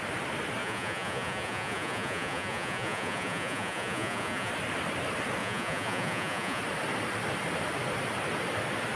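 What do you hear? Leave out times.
Mountain stream cascading over rocks.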